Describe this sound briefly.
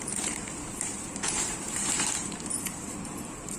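Plastic bubble wrap and a plastic courier bag crinkling and rustling as they are handled and pulled open.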